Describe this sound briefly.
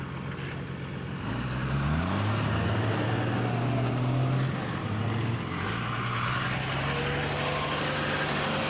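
Tow truck engines running under load while a crashed SUV is cable-pulled up out of a ditch.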